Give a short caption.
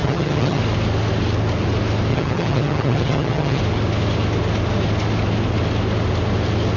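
New Idea Uni harvester with its six-row corn picker head, running steadily under load while picking ear corn. It makes a constant low engine drone with machinery noise over it.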